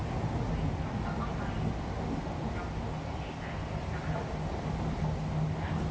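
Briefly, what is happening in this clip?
Interior of a Hong Kong MTR East Rail Line R-Train electric multiple unit in motion.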